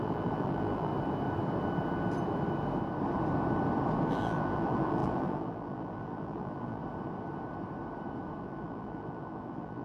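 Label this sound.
machinery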